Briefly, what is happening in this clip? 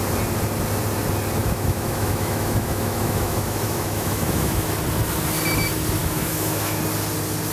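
Suzuki 250 four-stroke outboard motor running the boat at speed, with hull water rush and wind on the microphone.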